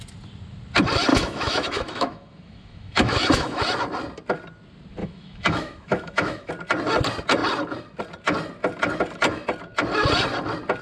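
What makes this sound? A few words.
lawn tractor engine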